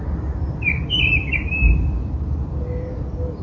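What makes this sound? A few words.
bird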